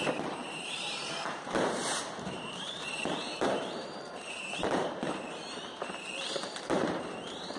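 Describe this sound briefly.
Many fireworks going off overhead.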